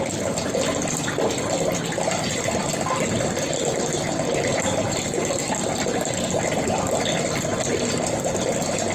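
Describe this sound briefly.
Water dripping and trickling into water: a dense, steady run of many small drops and splashes with no pauses.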